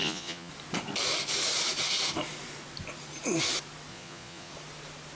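A woman breathing hard through an open mouth: a couple of sharp catches of breath, a long breathy exhale, then a short voiced sigh that drops in pitch about three and a half seconds in.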